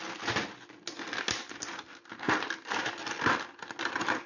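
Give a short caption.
Clear plastic accessory bag crinkling as it is handled and pulled open by hand.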